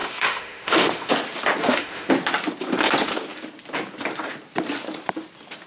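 Footsteps crunching and rustling on a gritty floor, with a few sharp clicks in the second half.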